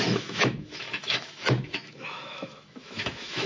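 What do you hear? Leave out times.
A long-handled nail puller levering a copper nail out of a wooden boat frame: scraping and creaking of metal against timber with irregular sharp clicks and knocks.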